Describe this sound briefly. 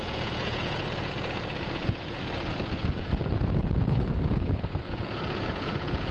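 The Cummins ISX15 six-cylinder diesel of a 2012 Peterbilt 388 semi truck idling steadily. The sound changes abruptly several times where takes are joined.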